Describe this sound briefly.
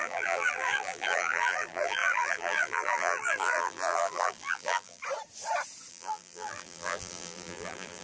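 A group of dogs barking and yelping at each other at once, in a dense overlapping chorus.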